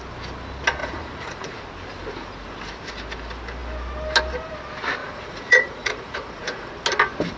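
Two spanners working the throttle cable's nuts at the carburettor: scattered light metallic clicks and clinks, irregularly spaced, with one sharper clink a little before six seconds in.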